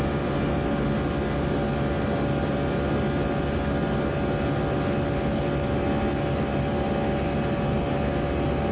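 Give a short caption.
Airliner cabin noise during the climb after take-off: a steady jet-engine drone and airflow rush, with a few constant hum tones running through it.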